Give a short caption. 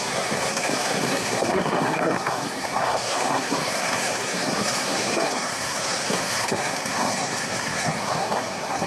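Sugar cane combine harvester running as it cuts cane: a loud, continuous mechanical din, with a tractor engine working alongside and louder surges now and then.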